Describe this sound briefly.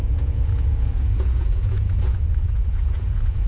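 A car's engine and road noise heard from inside the cabin while driving: a steady deep rumble, with the engine note rising and falling as the car speeds up and slows.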